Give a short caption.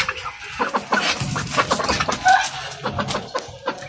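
Penned chickens and turkeys clucking.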